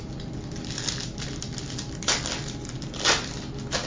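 A wrapper of a 1998 Score football card pack being torn open and crinkled by hand, in several short crackling bursts, the loudest about two and three seconds in.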